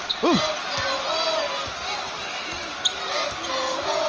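Basketball dribbled on a hardwood arena court, a few separate bounces against the steady background hum of a large arena.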